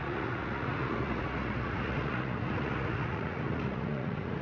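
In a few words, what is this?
rumble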